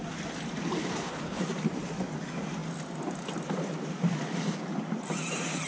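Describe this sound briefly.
Wind buffeting the microphone and water lapping against a small boat's hull.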